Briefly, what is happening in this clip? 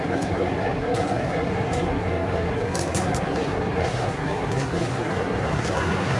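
Diesel road-switcher locomotive idling with a steady engine note.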